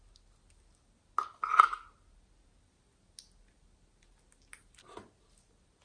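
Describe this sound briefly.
Hard plastic toy containers being gripped and worked in the hands: scattered plastic clicks and rubbing.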